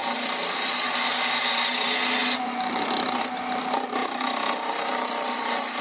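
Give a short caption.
Wood lathe spinning a blank glued up from small pieces of wood while a turning tool cuts into it: a continuous scraping hiss of the tool on the wood over a steady hum, broken by short gaps as the tool eases off the cut.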